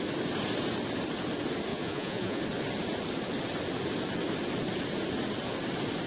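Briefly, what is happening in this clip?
Fast, turbulent river water rushing and churning as white water, a steady loud rush.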